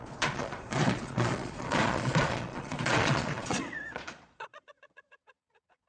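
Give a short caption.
An elephant's trunk yanking at a hanging enrichment feeder, which bangs and rattles against its overhead metal frame.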